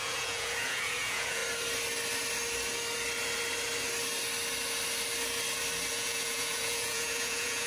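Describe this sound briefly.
Handheld hair dryer running steadily: rushing air with a steady whine, blowing wet acrylic paint across a canvas.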